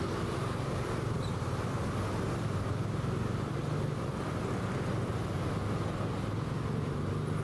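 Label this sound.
level crossing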